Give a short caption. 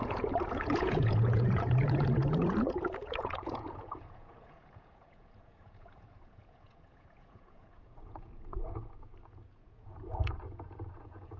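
River water splashing and gurgling against a waterproof action camera as it dips under and rises out of the surface, with bubbling underwater.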